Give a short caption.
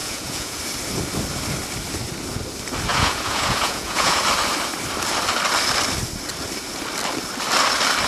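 Snowblades sliding and carving over packed snow, a rushing hiss that swells and fades with each turn, mixed with wind buffeting the microphone.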